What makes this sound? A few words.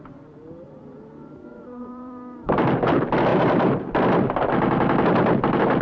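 machine gun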